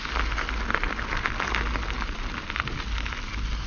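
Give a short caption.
Bicycle tyres rolling over the path with a steady crackling hiss, over a low wind rumble on the microphone.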